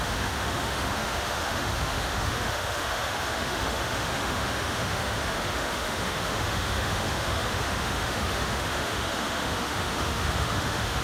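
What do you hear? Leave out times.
Floodwater rushing steadily over a flooded road and field, a continuous even noise of fast-moving water.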